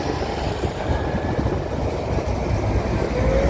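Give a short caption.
Diesel tractor engines running as farm tractors drive past one after another, mixed with passing car traffic.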